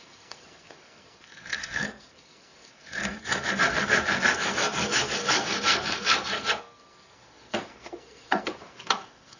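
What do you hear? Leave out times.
Handsaw cutting a small wooden scrap clamped in a vise: a brief first scrape.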